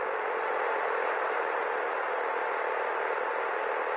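CB radio receiver with an incoming carrier keyed up and no voice on it: a steady, loud rush of static with a faint steady whistle, switched on suddenly as the squelch opens.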